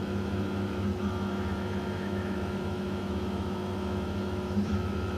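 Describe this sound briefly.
Stepper motors of a homemade CoreXY 3D printer whining steadily as they drive the print head along the gantry. The pitch jumps to a new steady note with each new move.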